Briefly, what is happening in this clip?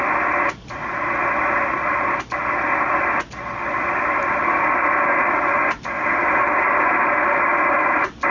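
Kenwood TS-830S HF transceiver's receiver hissing with band noise through its speaker.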